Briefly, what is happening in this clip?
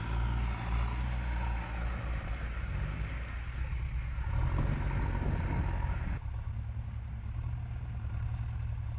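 JCB 3DX backhoe loader's diesel engine running while it works the front loader bucket in a soil pile.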